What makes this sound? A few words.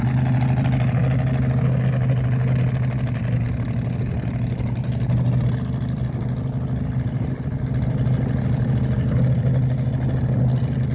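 car engine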